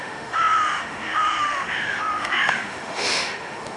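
A crow cawing three times, a little under a second apart, with harsh, rasping calls. A short rush of noise follows about three seconds in.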